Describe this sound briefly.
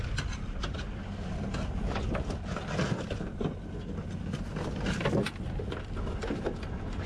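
A small boat's outboard motor running steadily under way, with a heavy low rumble and scattered clicks and knocks.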